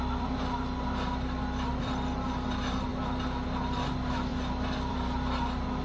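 Fishing boat's engine and deck machinery running steadily, a constant low drone with a steady hum.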